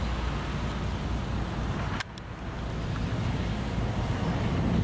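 Steady rumble of wind on the microphone with a distant Boeing 787 airliner on final approach. A sharp click about two seconds in, after which the sound drops suddenly and gradually builds back up.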